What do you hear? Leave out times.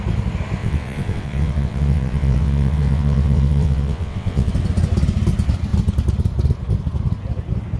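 Cobra-style roadster's V8 running at a low, loping idle through its side-mounted exhaust pipes. The engine note swells a couple of times as the car eases forward to pull out.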